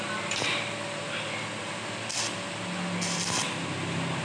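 Stick arc welding on a motorcycle gear selector: the electrode's arc crackles and sputters in several short bursts as it is struck on the worn tip, over a low steady hum. The weld is building up the cut-away metal of the selector so that 3rd gear will stop slipping out.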